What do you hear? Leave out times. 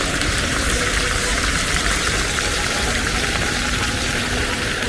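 Steady splashing hiss of fountain jets in a paved square, with a low rumble underneath and faint voices of passers-by.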